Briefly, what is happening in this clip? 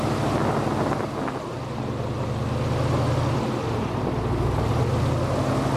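Airboat engine and propeller running under way, the engine speed rising and easing off several times.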